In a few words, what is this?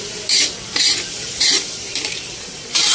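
wok stirring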